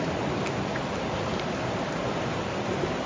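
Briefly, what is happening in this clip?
Steady rushing of a river flowing over stones.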